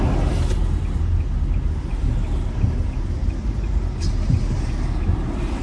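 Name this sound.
car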